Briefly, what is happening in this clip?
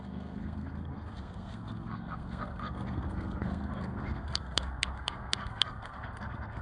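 A flock of domestic ducks quacking on a pond as a dog herds them.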